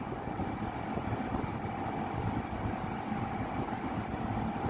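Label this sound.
engine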